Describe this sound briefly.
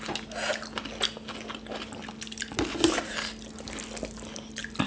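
Close-up eating sounds: fingers squishing and mixing rice soaked in kadhi, and mouths chewing and smacking wetly, with scattered short clicks and smacks.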